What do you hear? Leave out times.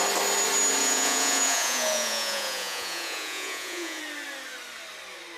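Router mounted in a router table, fitted with a dovetail bit, running at full speed.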